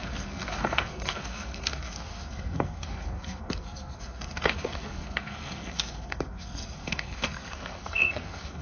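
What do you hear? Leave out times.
Blocks of hot pink gym chalk crushed and crumbled between the fingers: irregular dry crunches and crackles as the chalk breaks into powder, with some rubbing and scraping.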